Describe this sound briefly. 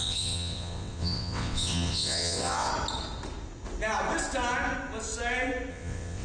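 A basketball bouncing on a hardwood gym floor, with sneakers squeaking in short high chirps as players cut and run.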